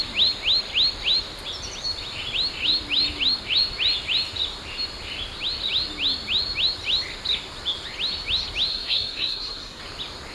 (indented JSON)
{
  "title": "達仁鄉台東縣, 達保農場 - Early morning mountain",
  "date": "2018-04-06 05:49:00",
  "description": "Early morning mountain, Bird cry, Insect noise, Stream sound",
  "latitude": "22.45",
  "longitude": "120.85",
  "altitude": "256",
  "timezone": "Asia/Taipei"
}